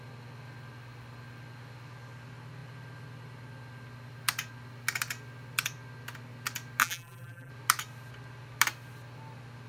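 Keystrokes on an IBM PC XT keyboard: about eight sharp, separate key clicks over some four seconds as the hard-drive parking command "hdpark" is typed and entered. Under them runs the steady hum of the running computer.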